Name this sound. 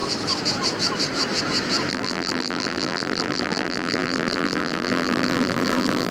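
cicada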